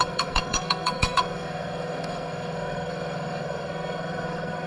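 Rapid ringing metal knocks, about six a second, as slag is knocked off a freshly plasma-cut steel piece; they stop about one and a half seconds in. A steady machine hum carries on under and after them.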